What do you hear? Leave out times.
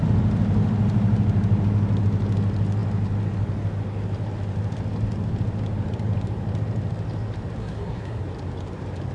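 Diesel locomotive rumble of a passing train.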